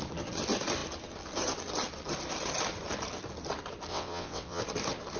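Brown kraft wrapping paper being torn and crumpled by hand as a gift is unwrapped: irregular crinkling and ripping, loudest near the end.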